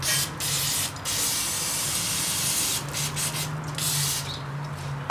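Aerosol can of brake cleaner spraying onto a bare wheel hub in several bursts, one long and some short, stopping about four and a half seconds in. It is cleaning rust and debris off the hub face before a new brake rotor goes on.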